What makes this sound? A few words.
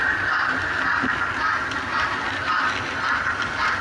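model train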